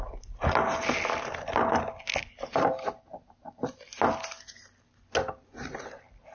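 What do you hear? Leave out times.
Plastic clips on a 2017 Hyundai Tucson xenon headlight's projector being pried loose with a screwdriver: irregular clusters of clicks, knocks and short scrapes of tool on plastic, with brief pauses between them.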